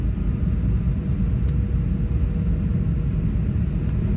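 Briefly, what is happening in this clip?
Steady cabin noise of a Boeing 737-800 on final approach, heard from a seat beside the wing: a deep, even rumble of airflow and the CFM56-7B turbofan engines, with a faint high whine that drifts slightly in pitch above it.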